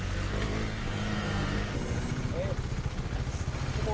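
Husqvarna Svartpilen 401's single-cylinder engine running as the bike rolls through traffic, settling into a slower, even pulsing at low revs in the second half as it comes to a stop, with wind noise on the microphone.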